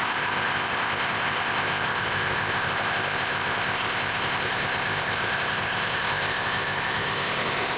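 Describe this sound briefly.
Military 4A032 four-cylinder air-cooled engine running steadily at idle.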